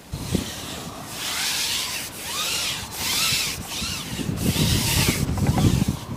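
Fishing pole being slid across the knees and through the hands, rubbing in a run of swishing strokes about a second apart, starting about a second in, with faint squeaks.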